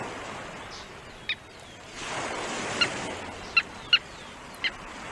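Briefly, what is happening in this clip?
A flock of South American terns calling.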